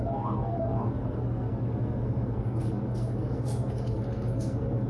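A hen's soft call that rises and falls in pitch about half a second in, over a steady low hum, followed a few seconds later by several faint ticks as she pecks among playing cards on a tile floor.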